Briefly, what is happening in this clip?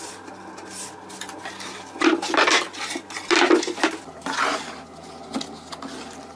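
Pieces of plywood being handled, knocked together and set down on a workbench.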